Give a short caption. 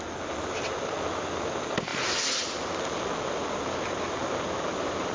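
Crazy Clubs Roman candle firing.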